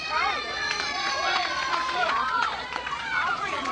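Young girls' voices shouting and calling out over one another, with one long drawn-out call in the first couple of seconds.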